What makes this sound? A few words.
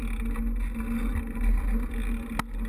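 bicycle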